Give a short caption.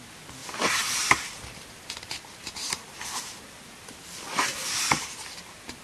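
Pages of a paper colouring book being turned one by one.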